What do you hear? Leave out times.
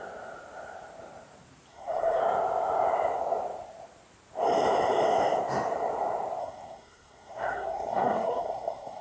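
Slow, faint ujjayi breathing through a narrowed throat.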